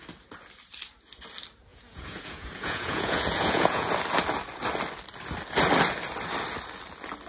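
Clear plastic packaging bag crinkling as it is handled, starting a couple of seconds in and swelling louder twice.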